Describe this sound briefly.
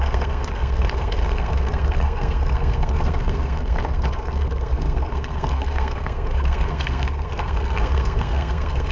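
Steady rumble and rattle of a cyclocross bicycle being ridden over the course, with wind on the microphone.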